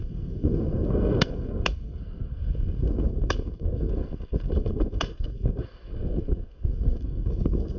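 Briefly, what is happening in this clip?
Wind buffeting the microphone in a steady low rumble, with many scattered sharp clicks and cracks at irregular intervals.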